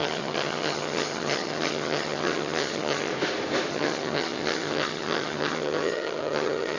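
Reading & Northern steam locomotive working ahead of the train, its exhaust beating evenly about four times a second. About five and a half seconds in, its multi-note steam whistle starts to blow and holds.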